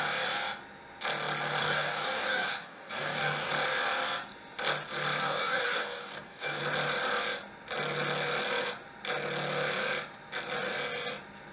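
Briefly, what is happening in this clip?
Wood lathe spinning a square pen blank while a flat scraper roughs it round.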